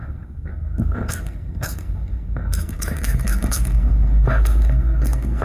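Siberian husky puppy biting and chewing on the nozzle of a plastic spray bottle, teeth and tongue on plastic making irregular clicks and crunches that grow busier and louder about halfway through.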